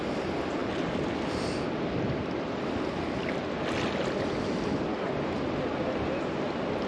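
Steady rushing of a flowing river's current, with some wind on the microphone.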